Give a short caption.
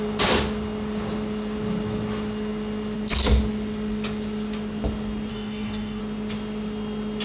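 Oven doors and metal trays being handled.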